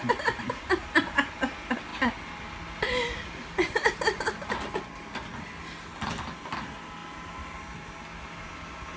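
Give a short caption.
Robot vacuum cleaner running with a steady hum.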